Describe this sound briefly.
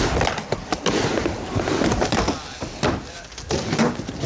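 Skateboard run on a wooden mini ramp: urethane wheels rolling back and forth across the plywood, with repeated sharp knocks of the trucks and board hitting and sliding on the coping at each wall. It begins with a heavy thump as the run starts from running steps.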